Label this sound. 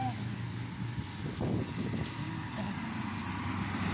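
motorcycle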